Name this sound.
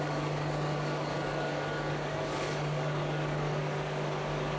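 egg tray machine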